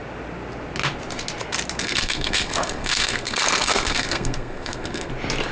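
Trading-card pack wrapper being torn open and crinkled by hand: a single sharp click about a second in, then a run of faint crackling and rustling that is busiest in the middle and fades near the end.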